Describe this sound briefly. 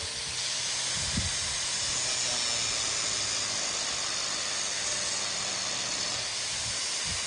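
Seven-inch angle grinder with an abrasive disc grinding into a cracked cast iron steam chest casting: a steady whine and rush of disc on metal, its pitch dipping and recovering several times as it is pressed into the work. The crack is being ground out to sound metal ahead of brazing.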